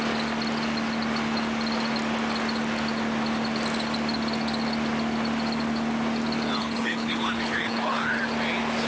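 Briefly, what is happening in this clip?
VW Super Beetle rat rod's engine running steadily at cruising speed, heard from inside the moving car with road and wind noise.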